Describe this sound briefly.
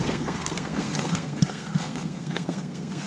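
Plastic bags crinkling and rustling while styrofoam food containers and other trash are pushed around by hand.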